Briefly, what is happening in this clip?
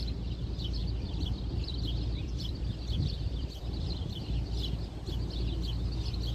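Strong wind on the microphone making a steady low rumble, with many small birds chirping continuously over it.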